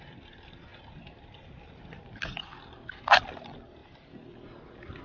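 Low, steady wind and road rumble picked up while riding a road bike, with a small click about two and a half seconds in and a sharp, louder knock just after it.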